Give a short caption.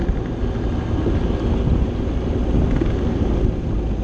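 Vespa LXV 150 scooter's single-cylinder engine running at cruising speed under heavy wind rumble on the microphone.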